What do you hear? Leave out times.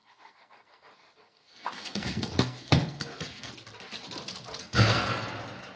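A dog panting softly.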